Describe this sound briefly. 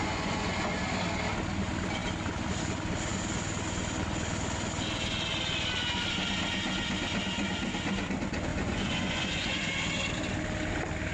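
Steam-driven circular sawmill cutting hardwood: the big circular saw's high whine slides down in pitch each time it takes load in the cut, about three cuts. Under it runs the steady rumble of the Advance-Rumely steam traction engine that drives the saw by a long flat belt.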